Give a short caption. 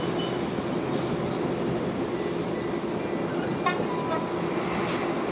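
Diesel train running into the station with a steady engine drone.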